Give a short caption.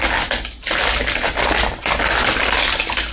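Wrapping paper crinkling and rustling as a small gift is unwrapped by hand, with irregular small clicks and taps.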